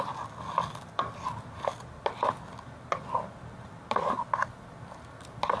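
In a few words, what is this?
spoon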